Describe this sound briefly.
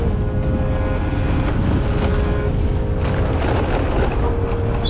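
Motorcycle being ridden, its engine running under steady wind buffeting on the microphone.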